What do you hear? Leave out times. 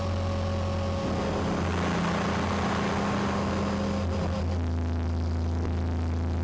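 Electric Align T-Rex 500 RC helicopter heard from a camera mounted on it.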